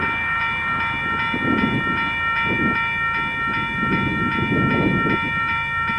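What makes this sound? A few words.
crossing bell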